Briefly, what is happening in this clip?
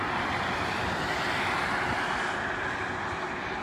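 Steady noise of highway traffic going by.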